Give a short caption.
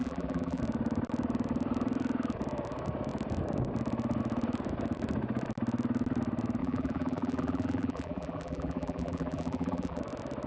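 KTM 450 EXC single-cylinder four-stroke trail bike engine running under a rider's throttle.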